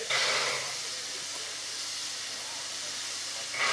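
NGG16 Garratt steam locomotive hissing steam steadily, with two louder bursts of steam about three and a half seconds apart, one just after the start and one near the end.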